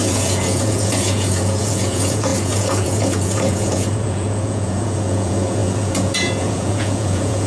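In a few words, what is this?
spatula stirring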